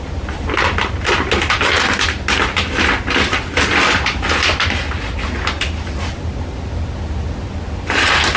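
Kitchen handling at the stove: a quick run of short clicks and rustles for several seconds as a food packet and the skillet of ground meat are handled, then a louder rustle about eight seconds in.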